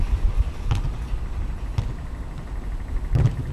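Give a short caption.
Football being kicked on an outdoor five-a-side pitch.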